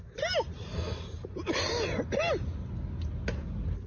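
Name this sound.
cough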